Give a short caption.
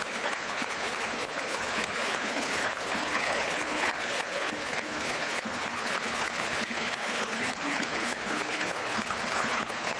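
Large audience applauding, a steady, dense clapping that holds at an even level throughout.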